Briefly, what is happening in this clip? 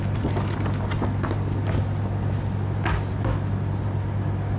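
Gloved hands handling cardboard and paper pieces of a boxed collector's set: light rustles, taps and a few sharper knocks as cards and a booklet are picked up and set down on a table, over a steady low hum.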